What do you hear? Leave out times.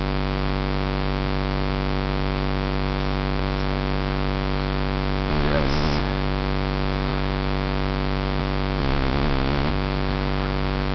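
Steady electrical hum with a stack of even overtones.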